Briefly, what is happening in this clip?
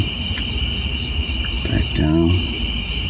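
Chorus of singing insects.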